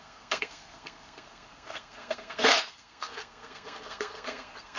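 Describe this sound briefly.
Short clunks and scrapes of a corded drill and boards being handled on a sawhorse bench.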